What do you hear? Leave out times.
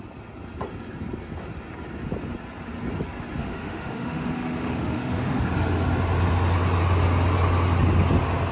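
Kominato Railway KiHa 200 diesel railcar pulling out and passing close by.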